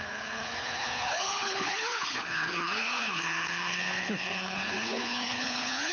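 Traxxas Revo 3.3 RC monster truck's small two-stroke nitro engine running and revving as it drives, its high pitch swinging up and down, with quick rising and falling sweeps about one to three seconds in and another rise near the end.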